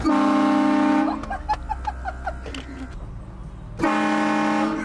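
Train horn, an air horn, blasting twice. Each blast is about a second long and sounds several steady tones at once. Short voices are heard between the blasts.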